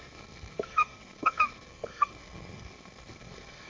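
Dry-erase marker squeaking on a whiteboard as short dashes and a parenthesis are drawn: four short, high squeaks between about one and two and a half seconds in, with light taps of the tip.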